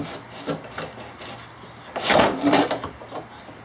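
A clamp being fitted into a slot cut in a wooden work table: low rubbing and handling noise, with one brief, louder scraping knock about halfway through.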